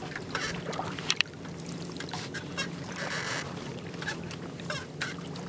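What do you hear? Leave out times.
Double-bladed kayak paddle dipping and pulling through calm water, with irregular splashes and drips from the blades, over a steady low hum.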